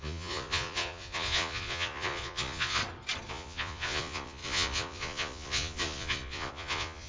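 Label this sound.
scraping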